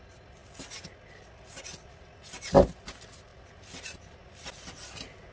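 Chef's knife cutting a spongy steamed soy-and-gluten loaf into strips on a wooden cutting board: soft rubbing slices and light knocks of the blade on the board. One much louder thump comes about two and a half seconds in.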